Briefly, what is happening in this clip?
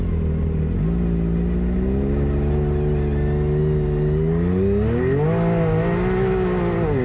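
A vehicle engine running steadily under way, heard close.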